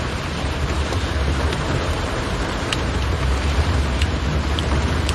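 Car cabin while driving in the rain: a steady low rumble of engine and road under a hiss of rain, with scattered small ticks of raindrops hitting the windscreen and roof.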